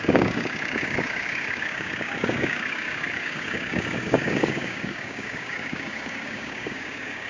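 Classic cars driving slowly past one after another, engines running at low revs. First comes a Peugeot 404 saloon, then a Mercedes-Benz /8 coupé, with the engine sound swelling as each car goes by.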